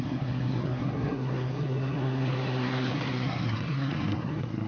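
Several ATV engines running, a steady engine drone with a hiss that builds partway through and changes abruptly about four seconds in.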